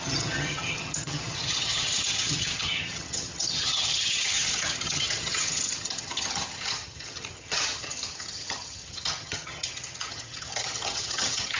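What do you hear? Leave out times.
A clear film peeled slowly off skin, making a sticky crackling with many small clicks and snaps as it pulls away.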